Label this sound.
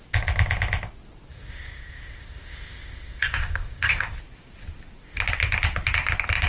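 mechanical keyboard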